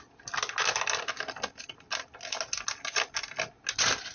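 Black pepper packet being handled: a run of rapid, dry crackles and clicks that starts about half a second in and lasts nearly four seconds.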